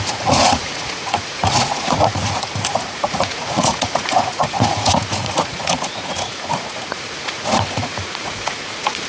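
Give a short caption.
Split bamboo slats clacking and knocking against each other and the bamboo frame, with leaves rustling as they are laid.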